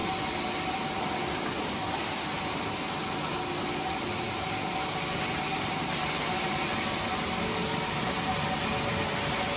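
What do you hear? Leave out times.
Pulley-type straight-line wire drawing machine running, drawing wire over its capstans: a steady, even mechanical rush with a constant high whine.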